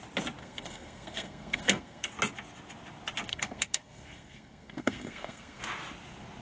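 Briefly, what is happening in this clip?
Phillips screwdriver turning out the small screws that hold a car radio in the dash: irregular clicks, ticks and scraping of metal on metal and plastic.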